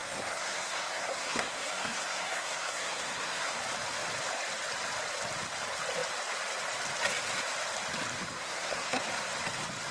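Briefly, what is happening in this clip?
Shallow river running steadily over stones, with a few short knocks and clicks scattered through.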